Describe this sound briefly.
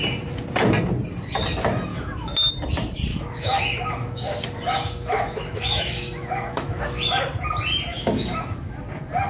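Metal tools and parts clinking as a motorcycle's front wheel is taken off the fork.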